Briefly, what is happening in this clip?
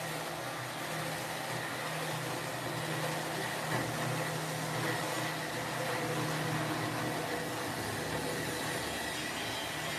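Meat bowl cutter running steadily, a hum with a high whine, as it chops meat for meatball dough.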